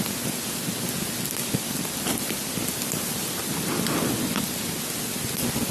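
Log campfire burning, with a few sharp, separate crackles and pops over a faint steady hiss; the loudest pop comes near the end.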